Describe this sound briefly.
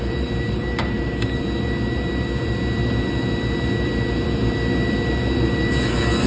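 Table saw running steadily, ripping thin strips of trim off a wooden board.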